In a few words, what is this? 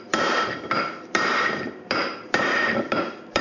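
hammer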